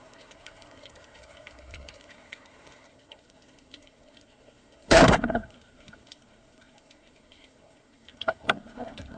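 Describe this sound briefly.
Underwater recording from a speargun-mounted camera: a steady hum.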